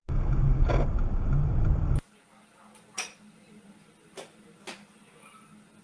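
Rumbling road and engine noise inside a moving car, as picked up by a dashcam microphone, for about two seconds before it cuts off abruptly. A faint hiss with a few faint clicks follows.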